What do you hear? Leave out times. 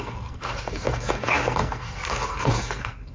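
Cardboard packaging handled by hand: a box flap opened and a stiff inner sleeve slid out and folded open, with irregular scraping, rustling and small clicks of card against card and the desk.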